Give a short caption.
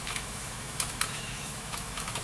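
Typing on a computer keyboard: irregular keystroke clicks over a steady low hum.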